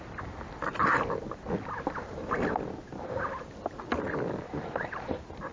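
Gear being handled in an inflatable boat: scratchy rustling broken by a handful of sharp clicks and knocks, the loudest about a third and two-thirds of the way through.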